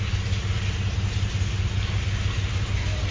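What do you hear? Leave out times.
A running machine giving a steady low mechanical hum, with a few faint brief higher sounds over it.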